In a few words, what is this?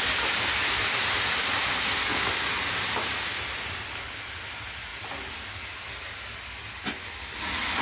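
sauna stones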